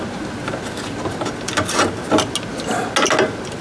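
Scattered light clicks and taps of a hand tool working at screws inside an old tube-type reel-to-reel recorder, with a quick cluster of sharper clicks a little after three seconds in.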